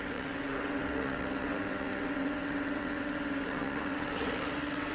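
Large industrial compressor train running: a steady machine hum with two constant low tones over a even hiss.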